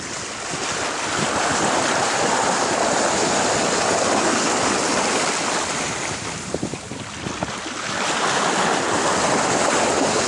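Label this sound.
bow wave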